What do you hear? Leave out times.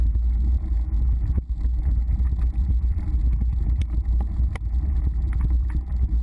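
Loud, steady low rumble of wind buffeting and ride vibration on a handlebar-mounted camera's microphone as a mountain bike rolls along a dirt singletrack, with small knocks and rattles from the rough trail.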